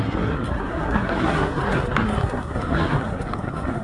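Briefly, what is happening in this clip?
Wind blowing across the camera's microphone: a steady, rough rumble, heaviest in the low end.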